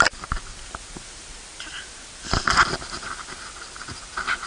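Contact noise from a dog's furry body brushing and bumping the camera: two sharp knocks at the start, then bursts of rubbing and scratching on the microphone about two and a half seconds in, and fainter ones near the end.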